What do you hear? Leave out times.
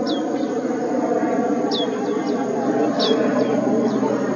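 Airbus A400M's four turboprop engines running loudly on the runway, a dense, steady noise of propellers and engines.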